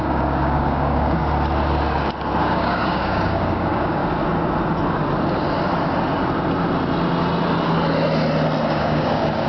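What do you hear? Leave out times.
Car interior noise while driving at city speed: a steady low engine hum under road and tyre noise, heard from inside the cabin.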